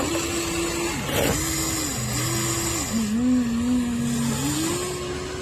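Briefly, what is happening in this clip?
Radio-controlled model excavator's electric motors whining as the bucket digs and the arm lifts, the pitch sliding down and back up as each movement starts and stops under load.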